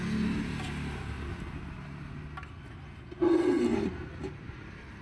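Street traffic: a vehicle engine runs past in the first second or so, with a brief voice about three and a half seconds in.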